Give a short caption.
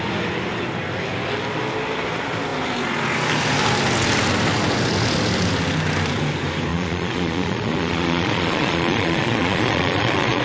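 A pack of modified race cars running hard on a short oval, many engines at once rising and falling in pitch as the cars pass.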